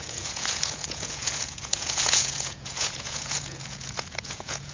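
Dry pine needles and leaf litter rustling and crackling as a hand brushes through them, a string of short scratchy rustles that is loudest about two seconds in.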